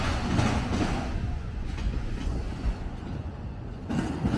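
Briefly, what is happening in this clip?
CSX autorack freight train rolling past.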